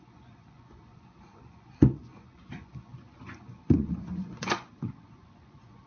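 A small toy ball dropped by a baby, knocking as it falls and hits: one sharp knock about one and a half seconds in, then a louder run of thumps and knocks from about three and a half seconds in.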